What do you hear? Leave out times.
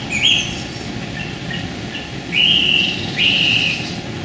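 Small songbird calling outside.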